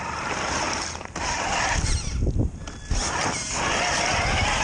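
Traxxas TRX-4 Ford Bronco RC crawler driving through wet slush: its electric motor whining as the tyres churn and splash the slush, a rough, uneven noise with two brief dips partway through.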